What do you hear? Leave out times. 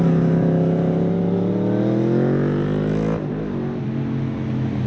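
Sport motorcycle engines revving as bikes lean through a bend one after another, the pitch climbing and dropping with throttle and gear changes. The sound cuts abruptly from one bike to the next several times.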